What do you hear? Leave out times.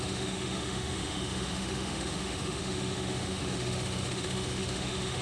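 Kobelco crawler excavator's diesel engine running steadily at an even, unchanging pitch while the machine works.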